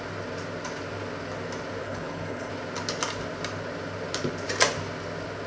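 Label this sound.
kitchen utensils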